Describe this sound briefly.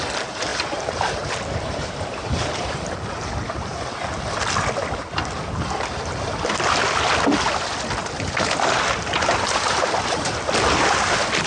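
Sea water lapping and splashing against a small fishing boat, with wind on the microphone.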